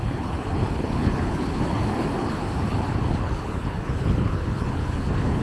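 Rough sea surf breaking onto the beach, with strong wind buffeting the microphone into a steady low rumble.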